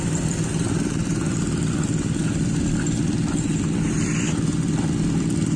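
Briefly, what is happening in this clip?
A small engine running steadily throughout.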